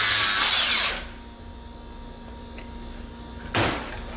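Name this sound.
angle grinder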